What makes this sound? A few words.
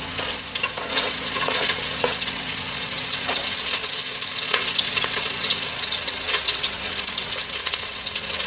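frying onions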